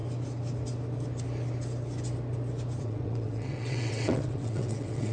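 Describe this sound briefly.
Light handling sounds of a knife blade being seated and pinched in the DMT Aligner's small metal clamp: faint rubs and ticks.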